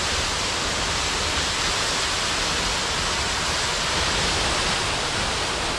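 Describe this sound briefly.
Waterfall: falling water in a steady, even rush.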